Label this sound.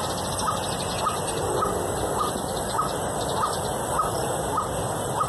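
bird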